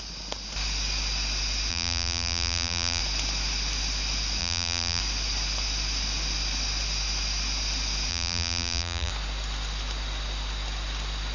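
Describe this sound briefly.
Small fire of twigs and dry palm leaves catching and burning.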